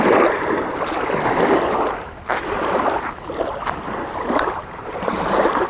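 Small waves lapping and washing onto a sandy shore in repeated swells, with one sharp click about four seconds in.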